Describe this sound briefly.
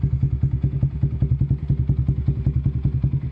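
Yamaha Y15ZR's 150 cc single-cylinder four-stroke engine idling through a UMA Racing True Pressure aftermarket exhaust.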